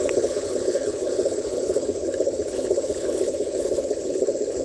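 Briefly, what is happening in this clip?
Electric motor and gearbox of a radio-controlled dump truck running steadily, a continuous buzzing whir as the loaded truck climbs a dirt slope.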